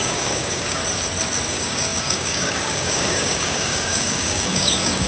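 Rural ambience of steady, high insect buzzing, with a few bird chirps near the end. A low steady hum comes in about four and a half seconds in.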